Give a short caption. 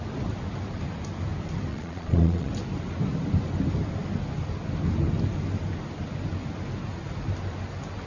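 Steady rain with thunder rumbling over it.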